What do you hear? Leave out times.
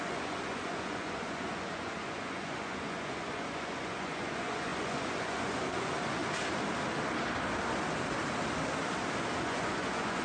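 Conveyor car wash tunnel running: a steady rush of water spray and spinning cloth wash brushes scrubbing a foam-covered car.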